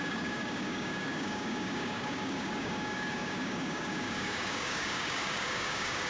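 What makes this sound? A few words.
machinery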